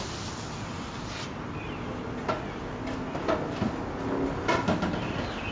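Large sheet of 3M Scotchgard Pro gloss paint protection film being unrolled off its cardboard tube and handled, rustling, with a few sharp clicks and knocks, the loudest about four and a half seconds in.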